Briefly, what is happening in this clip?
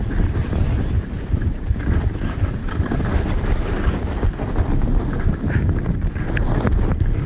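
Wind buffeting the camera microphone while skiing down a snowy track, a steady low rumble, with the hiss and scrape of skis sliding over packed snow beneath it.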